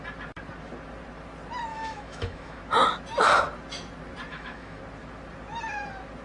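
Domestic cat meowing: a short falling call, then two louder, harsher cries about three seconds in, the second the loudest, and another short falling call near the end.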